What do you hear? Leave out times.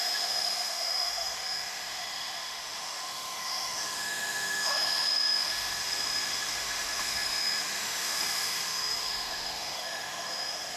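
GX-E-CS2 portable electric high-pressure air compressor running with a steady high whine.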